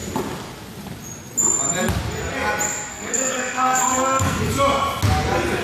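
A basketball bouncing on a hardwood gym floor, with two louder bounces about one and a half and four and a half seconds in, amid short high shoe squeaks and players' voices in an echoing sports hall.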